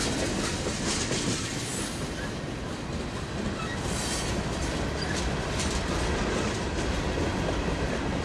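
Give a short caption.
Freight train's open-top gondola cars rolling past: a steady, loud rumble of steel wheels on rail with rhythmic clickety-clack over the rail joints and a faint high wheel squeal.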